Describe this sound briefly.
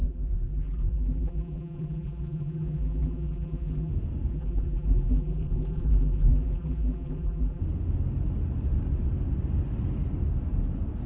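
Car driving at low speed, heard from inside the cabin.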